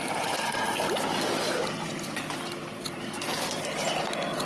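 Lake water splashing, trickling and dripping around a paddle as it dips and pulls through the water beside a stand-up paddleboard, a busy patter of small splashes.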